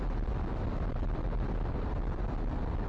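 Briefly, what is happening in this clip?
Loud, steady wind rushing and buffeting over the microphone.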